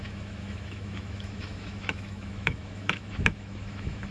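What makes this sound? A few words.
cutlery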